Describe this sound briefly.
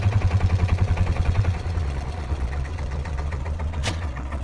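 Small fishing boat's engine running under way with a steady, even low chugging.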